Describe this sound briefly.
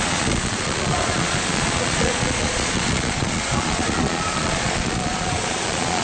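Razor blade in a holder scraping paint overspray off waxed automotive paint, a faint scraping over a steady background hiss.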